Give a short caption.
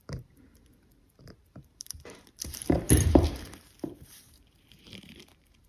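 Scattered small clicks, taps and rustles of tweezers and watch parts being handled on a bench while a watch movement is fitted into its case. The sounds come in short irregular bursts.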